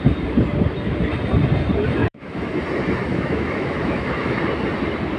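Moving passenger train heard from an open carriage window: wheels running over the rails with irregular clacks. The sound cuts out abruptly for a moment about two seconds in, then the steadier running noise resumes.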